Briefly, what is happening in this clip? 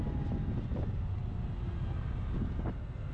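Wind buffeting the microphone of a bicycle-mounted action camera while riding, a steady low rumble, with faint passing traffic and a few short clicks and faint tones.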